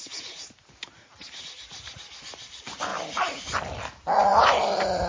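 Dog growling, breaking into a loud, sustained growl over the last second or so.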